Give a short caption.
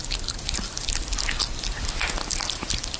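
Pomeranian chewing and smacking its mouth on soft rice cakes in cream sauce.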